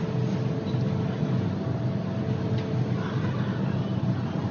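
Steady low rumble of running machinery, with a faint steady hum that cuts off about a third of the way in and a couple of light clicks.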